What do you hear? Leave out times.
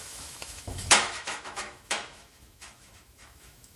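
Hardware being fitted to a steel wheelbarrow tray by hand: uneven runs of metal clicks, clinks and knocks as bolts go through the tray and brackets.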